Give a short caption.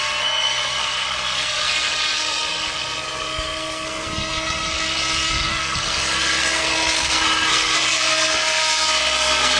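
Protos Max V2 electric radio-controlled helicopter in flight. Its motor whine and rotor blade noise rise and fall in pitch as it manoeuvres.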